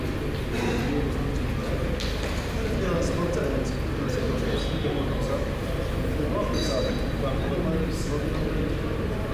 Tanger harbour, Cafe
waiting for the Speed Ferry to Tarifa, cafe, stairs to the embarquement, lot of concrete around
Tangier, Morocco, 4 April